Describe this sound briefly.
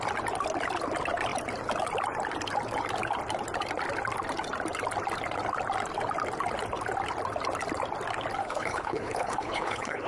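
Shallow river water running in a thin sheet over rock, a steady close-up trickling and splashing.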